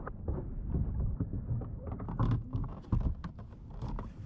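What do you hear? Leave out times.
Water rushing and splashing around a fishing kayak paddled on open sea, with wind buffeting the microphone.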